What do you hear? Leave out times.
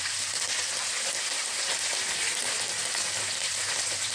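Tempe strips, chilies and spring onions sizzling as they are stir-fried in a pan, with a spatula stirring through them.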